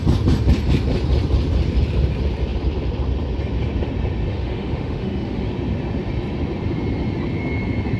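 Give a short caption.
Long express train's red-and-grey LHB passenger coaches passing at speed, their wheels clicking rhythmically over the rail joints.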